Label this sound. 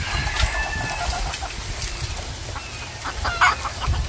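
rooster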